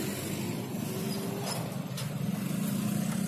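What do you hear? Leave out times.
Motorcycle engine running under way, mixed with road and wind noise.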